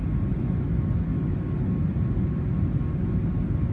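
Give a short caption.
Airbus A320 cabin noise heard from a window seat over the wing during descent.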